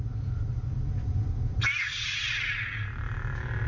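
A lightsaber soundboard's ignition sound played through its small speaker: about two seconds in, a sudden bright whoosh sweeps down in pitch and settles into a steady low hum. It is the Obsidian board's default sound font, played as the saber switch is pressed and the LED lights.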